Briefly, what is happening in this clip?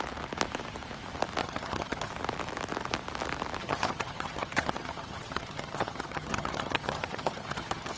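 Steady rain, its drops striking an umbrella canopy overhead as a dense stream of distinct little taps over a constant hiss.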